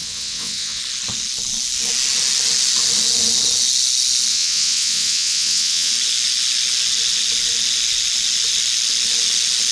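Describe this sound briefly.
Timber rattlesnake rattling its tail in a continuous high buzz.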